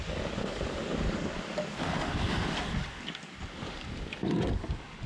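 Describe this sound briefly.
Wind buffeting the microphone over vegetables sizzling in hot oil in a frying pan.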